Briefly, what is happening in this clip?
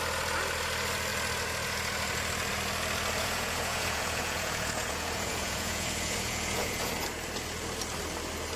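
Powertrac 445 DS tractor's diesel engine running steadily under load, driving a rotavator whose blades churn through the soil. The tone shifts abruptly a few times.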